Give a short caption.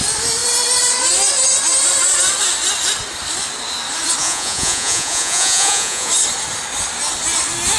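Radio-controlled off-road buggy's motor running around a track, its high whine rising and falling as the throttle is worked.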